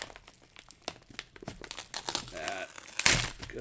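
Crinkling and rustling of a padded kraft mailer envelope being handled and lifted out of a cardboard box, a run of small crackles with one loud rustle a little past three seconds in.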